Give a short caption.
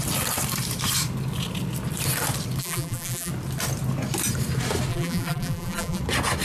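Tape being pulled off a roll in short rasping strips, torn off and rubbed down onto paper edges, with scattered clicks and taps of handling.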